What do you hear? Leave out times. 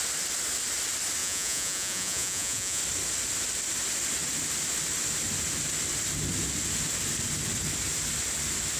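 Heavy thunderstorm: rain falling in a steady hiss.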